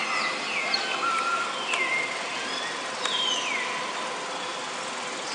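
Outdoor ambience: a steady insect-like drone with a string of short whistled animal calls, each sliding down in pitch.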